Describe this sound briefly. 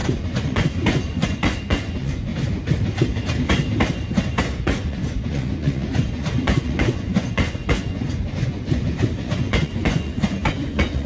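Thameslink Class 700 electric multiple unit running slowly past at close range, its wheels clicking over rail joints and points above a steady low rumble.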